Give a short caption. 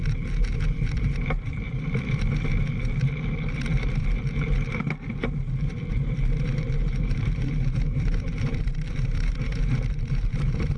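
Mountain bike rolling fast over a leaf-covered dirt trail, heard through a camera mounted on the bike: a loud, steady low rumble of wind and tyres on the ground.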